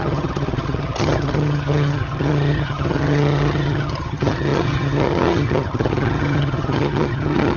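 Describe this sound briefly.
Enduro motorcycle engine running under load on a rough forest trail, with knocks and clatter from the bumps.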